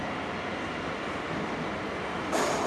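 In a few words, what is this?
metro train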